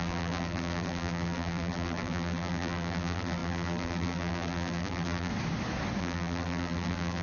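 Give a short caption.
A flash-flood torrent of muddy water and debris rushing down a mountain creek after a storm: a loud, steady, deep rumble that holds unchanged throughout.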